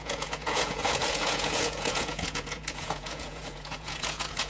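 Paper packaging of a beauty box being handled and unpacked: tissue paper and shredded paper filler rustling and crinkling in a dense run of small crackles, busiest in the first couple of seconds.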